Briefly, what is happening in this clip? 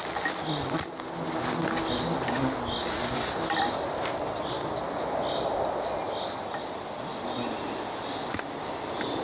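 Rustling in tall grass with a few scattered sharp knocks.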